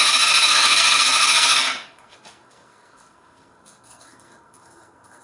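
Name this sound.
motorcycle starter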